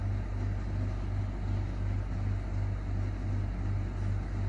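Steady low machine hum that throbs about two or three times a second.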